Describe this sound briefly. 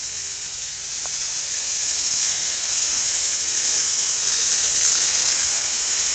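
Model diesel locomotives, a Southern Pacific Dash 9-44CW and GATX leasing units, running along the track with a steady rushing of wheels and motors.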